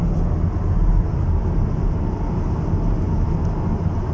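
Steady low rumble of a car's road and engine noise heard from inside the cabin while driving at highway speed.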